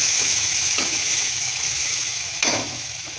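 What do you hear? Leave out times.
Hot oil tempering (tadka) in a kadai sizzling as cooked dal and vegetables are poured in.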